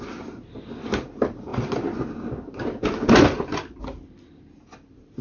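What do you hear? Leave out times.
Cardboard model-kit box being handled and its lid taken off: scraping and rustling cardboard.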